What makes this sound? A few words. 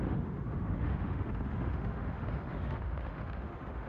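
wind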